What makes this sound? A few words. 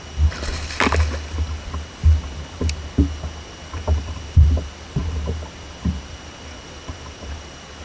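wind and water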